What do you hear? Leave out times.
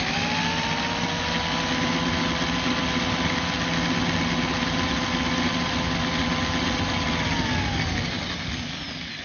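Electric drill drilling out the existing holes in a mower spindle pulley to a larger size, ready for tapping.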